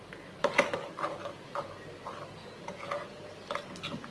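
A spoon clicking and scraping against a glass bowl while stirring wet cake batter, in irregular light taps.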